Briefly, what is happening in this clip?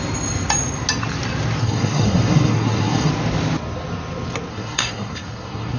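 Metal spoon clinking against a glass mixing bowl as spiced raw chicken is stirred: a few sharp clinks.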